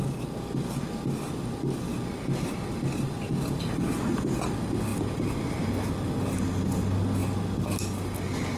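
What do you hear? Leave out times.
Skiving knife shaving down deer hide around the eye, light scratchy strokes of the blade on the skin.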